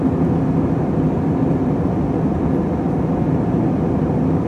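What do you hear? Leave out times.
Steady in-flight cabin drone of an Airbus A321-231 heard from a window seat: IAE V2500 engine hum and airflow noise, with a few faint steady tones in the drone.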